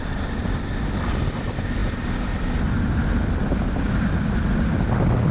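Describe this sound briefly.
Motorcycle engine accelerating.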